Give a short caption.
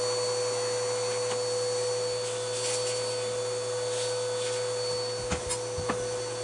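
A few scattered clicks and knocks of handling.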